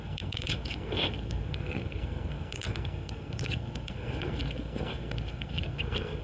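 Small plastic action-figure parts and clear plastic packaging being handled: a few scattered light clicks and crinkles over faint hiss, with a sharper cluster about half a second in and another near three seconds.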